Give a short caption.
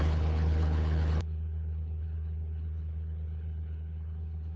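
Ride-on rice transplanter's engine running steadily at close range while it plants seedlings in a flooded paddy.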